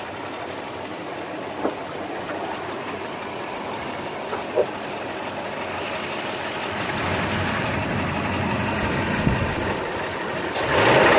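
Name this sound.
car engine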